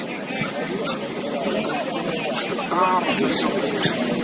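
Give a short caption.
Indistinct voices and calls of people at a football match, heard from a distance, with scattered sharp clicks.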